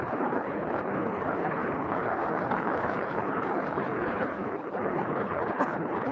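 Bicycle rolling fast over a packed-snow trail while being towed by a dog team: a steady rushing noise of tyres on snow, mixed with wind on the microphone.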